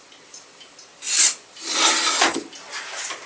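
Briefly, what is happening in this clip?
Intermittent handling sounds of cardboard-framed furnace filters being slid, shifted and set down on a wooden frame: short rubbing scrapes and light taps.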